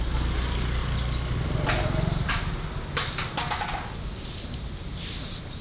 北辰公有市場, Magong City - Walking through the market
Walking through the market, Traffic Sound, Birds singing